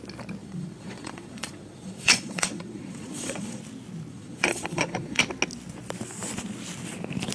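Wooden toy train cars being moved by hand on wooden track, giving a few sharp clacks as they knock and their magnetic couplings snap together: two loud clacks close together a little past one and a half seconds in, then several lighter clicks about four and a half seconds in, with faint rubbing and rolling between.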